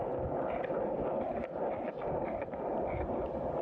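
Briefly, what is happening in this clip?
Skateboard wheels rolling fast on a paved path: a steady rolling rumble, with wind on the microphone and a few small clicks.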